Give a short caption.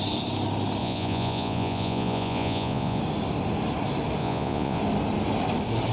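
Diesel engine of a tandem-axle tractor-drawn tiller aerial ladder fire truck running steadily as the truck pulls away and turns.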